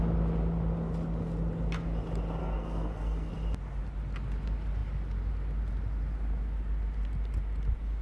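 Car engine sound on a snowy street: a low steady rumble with an engine hum that changes abruptly at a cut a little before the middle. After that a car drives slowly on the snow-covered road.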